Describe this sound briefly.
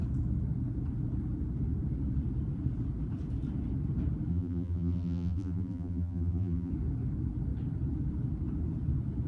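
Steady low rumble of room background noise, with a few faint, scattered clicks and taps.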